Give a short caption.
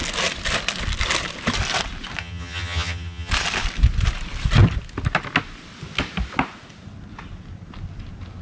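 Plastic bags crinkling and rustling as food is packed into a hard-sided cooler.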